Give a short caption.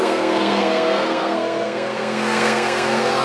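Audi sports cars, among them an Audi R8, accelerating hard past the trackside one after another. The engine note climbs and drops again and again as each car pulls through the gears and passes by.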